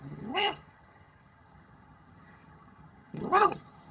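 Bengal cat giving two short meows, one just after the start and one near the end, each curving up in pitch.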